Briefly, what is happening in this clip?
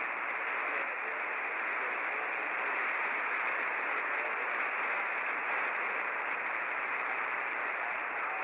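CB radio receiver on single sideband with no station coming through: a steady, even hiss of static filling the radio's narrow voice band. The distant station's reply has faded out.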